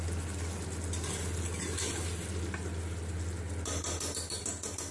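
Steel ladle stirring and scraping chicken curry masala frying in an aluminium pressure-cooker pot, with a steady sizzle over a low hum. The masala is being fried uncovered to cook off its liquid. Near the end comes a quick run of sharp ladle scrapes and clinks against the pot.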